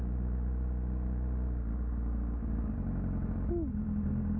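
BMW S1000RR's inline-four engine running at a steady speed under way, with wind rush. Its note changes about three seconds in.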